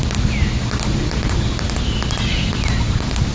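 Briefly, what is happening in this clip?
Red liquid sloshing inside a small corked glass bottle, with faint scattered gurgling blips.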